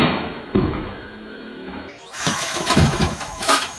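A few short, sharp knocks and thumps, two in the first second and a quick cluster of them near the end.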